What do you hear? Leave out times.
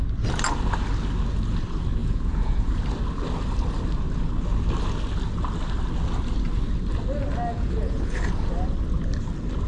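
Steady low rumble of wind buffeting the microphone outdoors.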